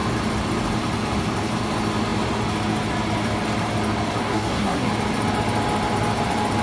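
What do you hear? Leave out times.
Leblond Regal Servo Shift engine lathe running with its spindle turning: a steady mechanical hum of motor and headstock with faint steady tones in it.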